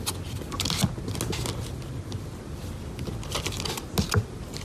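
Plastic-sleeved trading cards and rigid toploaders being handled and shuffled through by hand: scattered light clicks and taps of plastic on plastic, the sharpest about four seconds in.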